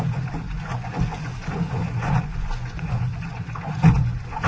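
Water rushing and splashing along the hull and ama of a racing outrigger canoe under way, over a steady low rumble, with brief splashes from paddle strokes.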